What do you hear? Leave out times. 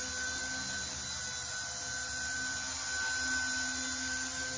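WLtoys V922 six-channel micro RC helicopter in flight, its electric motors and spinning rotors giving a steady high-pitched whine.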